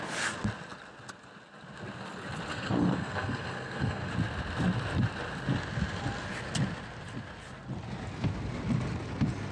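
Torrential rain drumming on a car's roof and windows, heard from inside the cabin. Heavy drops land as irregular thuds among a steady hiss.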